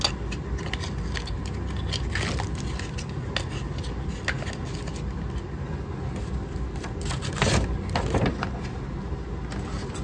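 Small handling noises: scattered light clicks and rustles over a steady low background hum, with a louder rustle about seven and a half seconds in.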